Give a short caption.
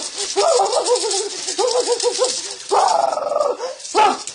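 A man chanting in a high, trembling voice, in about seven short wavering phrases, in the manner of a Nepali jhakri shaman calling on the spirits in trance.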